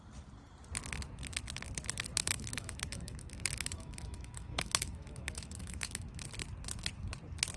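Wood campfire crackling, with frequent sharp pops that grow louder about half a second in, over a low steady rumble.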